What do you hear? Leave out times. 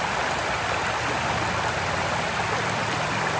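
Shallow rocky river running over stones and through small riffles, a steady rush of water.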